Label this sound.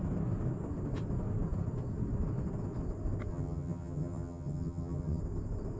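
cable car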